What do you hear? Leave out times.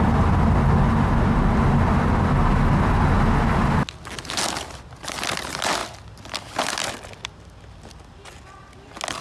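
Steady low road and engine rumble of a car driving, heard inside the cabin.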